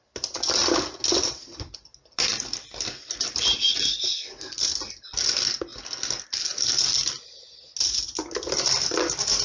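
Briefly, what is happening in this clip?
Plastic Bic Cristal Up ballpoint pens clattering against each other and the cardboard box as they are scooped up by the handful, in a series of short rattles with brief pauses.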